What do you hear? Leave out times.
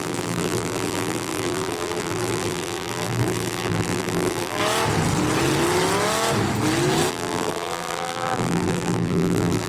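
Several V8 demolition derby cars with open exhaust stacks revving hard at once. Their engine pitch climbs and drops over and over as the cars accelerate, back off and accelerate again.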